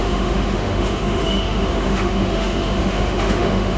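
Steady low hum and whir of powered workshop equipment, with a few faint light clicks.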